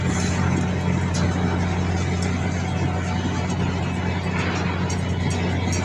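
Steady low hum of an idling diesel engine, even throughout, with a few faint light clicks of a hand on the filter housing.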